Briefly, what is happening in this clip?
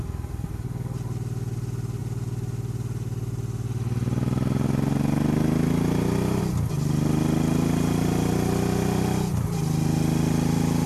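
Honda Transalp XL650V's 647 cc V-twin engine running under way, its pitch rising and falling with the throttle through bends.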